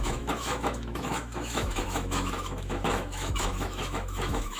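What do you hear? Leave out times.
Metal ladle stirring and scraping through thick gravy in a metal pan, with irregular clinks against the pan.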